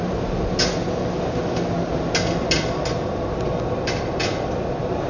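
Steady hum of a glassblowing hot shop's furnace and ventilation, with about six sharp light clicks and taps of hand tools against glass and metal spread through it.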